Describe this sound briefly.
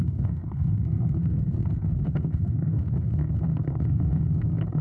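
Strong wind buffeting a bike-mounted camera's microphone while cycling into a gale: a steady, loud low rumble.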